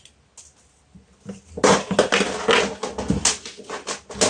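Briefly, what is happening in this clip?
Small hard objects being handled.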